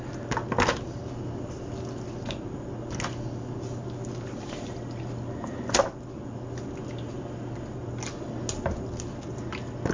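Marinated chicken pieces handled and dropped from a metal bowl into a plastic bucket: wet squishing and dripping with scattered short knocks, the loudest about five and a half seconds in. A steady low hum runs underneath.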